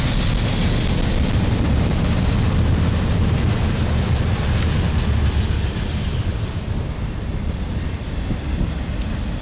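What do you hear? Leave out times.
CSX intermodal freight train's container well cars rolling past close by, steel wheels on rail making a steady low rumble.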